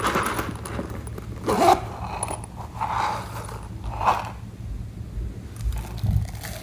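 Zipper of a small pineapple-shaped coin purse being pulled open in several short rasping strokes, then tiny beads shaken out of it onto slime in a glass dish.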